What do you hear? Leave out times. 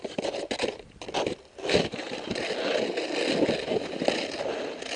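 Skis scraping over firm snow on a steep descent.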